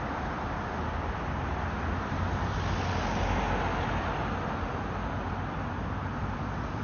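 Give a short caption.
City road traffic.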